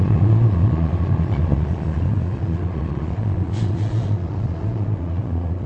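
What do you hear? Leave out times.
A 2011 NABI 40-SFW transit bus heard from on board, its Cummins ISL9 diesel engine running steadily.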